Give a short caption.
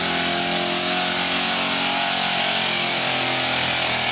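Chevrolet pickup's 454 big-block V8 running at full throttle under heavy load as the truck drags a pulling sled.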